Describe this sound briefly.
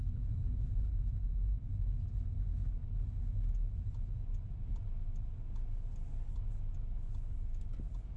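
Car cabin road noise: a steady low rumble of tyres rolling over cobblestone streets.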